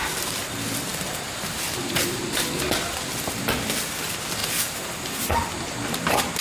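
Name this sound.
wood chopping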